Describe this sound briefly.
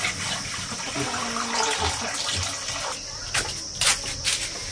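Water splashing and pouring into a cooking pot on a wood-fired stove, with repeated clinks and knocks of a bowl against the pot.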